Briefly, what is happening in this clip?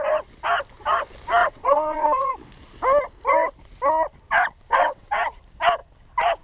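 Hunting beagles baying on a scent trail.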